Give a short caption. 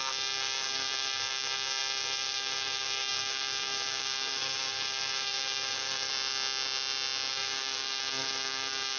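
AC TIG welding arc from an R-Tech TIG261 AC/DC inverter welder on an aluminium crankcase casting, buzzing at a steady pitch set by its 140 Hz square-wave AC frequency.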